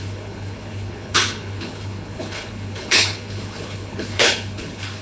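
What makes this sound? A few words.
knocks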